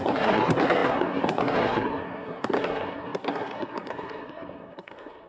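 Fireworks crackling, many sharp pops over a dense hiss, dying away gradually to nothing by the end.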